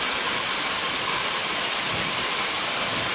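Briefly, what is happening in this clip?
Large horizontal band sawmill running and sawing through a big log, a steady hissing machine noise.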